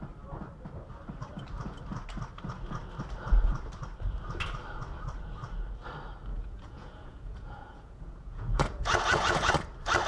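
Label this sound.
airsoft rifle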